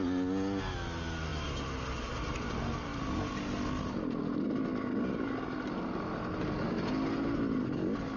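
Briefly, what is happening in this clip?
Yamaha YZ125X's 125cc two-stroke single-cylinder engine revving up and down over and over in quick throttle bursts.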